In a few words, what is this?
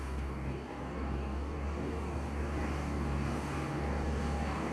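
vehicle engine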